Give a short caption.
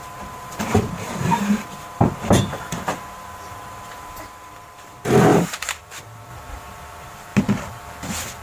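Plywood panels being handled and set in place: irregular knocks and thuds of wood on wood, with a few longer scraping sounds.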